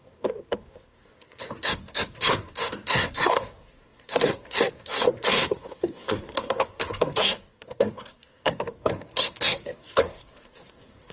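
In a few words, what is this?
cordless drill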